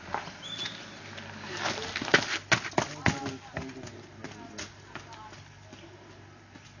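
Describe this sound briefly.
Footsteps of several people climbing outdoor steps.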